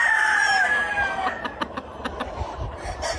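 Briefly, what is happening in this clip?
Gamefowl roosters crowing.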